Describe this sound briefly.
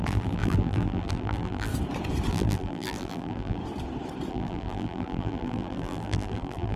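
A sheet of paper being folded and creased by hand.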